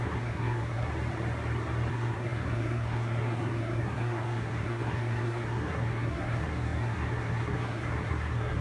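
Steady low electric hum with a soft even hiss, unchanging throughout.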